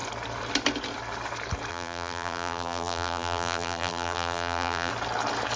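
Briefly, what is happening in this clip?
Steady bubbling and sizzling from a pot of garlic, hoisin and peanut butter sauce cooking on a hot plate, with a few clicks of a wooden spatula against the pot. A low steady hum runs underneath.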